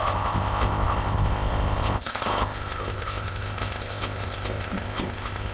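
Tractor engine running steadily with a deep hum and a light regular ticking about twice a second. About two seconds in, the hum breaks off briefly, a short louder burst follows, and the engine sound resumes.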